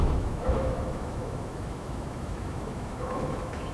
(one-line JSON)
{"title": "Berlin: Vermessungspunkt Friedel- / Pflügerstraße - Klangvermessung Kreuzkölln ::: 02.11.2010 ::: 23:57", "date": "2010-11-02 23:57:00", "latitude": "52.49", "longitude": "13.43", "altitude": "40", "timezone": "Europe/Berlin"}